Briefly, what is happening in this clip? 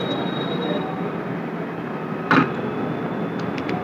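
A person eating by hand at a plate in a quiet room.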